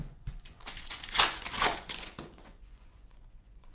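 Thin plastic trading-card pack wrapper crinkling while cards are handled. It comes as a run of irregular crinkles, loudest in a few sharp ones between one and two seconds in, then quieter.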